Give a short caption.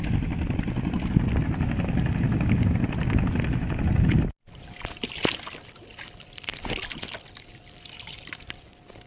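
Small boat under way at sea: a loud, steady rush of motor and water noise.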